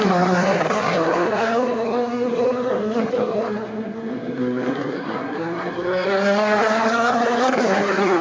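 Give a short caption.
Ferrari 458 Challenge race cars' V8 engines running hard past on the circuit, several cars overlapping.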